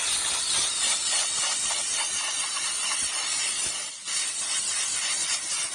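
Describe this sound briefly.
High-pressure steam car washer jetting steam from its wand onto ice around a car's wheel.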